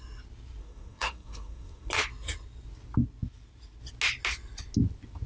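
Plastic catches of a OnePlus Nord CE4's plastic back housing snapping loose one by one as a plastic pry pick is run along the edge of the frame: a string of sharp clicks and snaps, the loudest about two seconds in.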